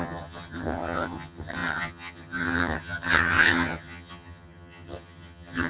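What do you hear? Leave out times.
Pomeranians growling and grumbling at each other in short, repeated bouts.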